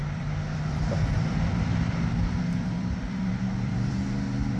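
Electric lift motor of a boat's push-button power engine hatch running, a steady hum as the hatch slowly raises.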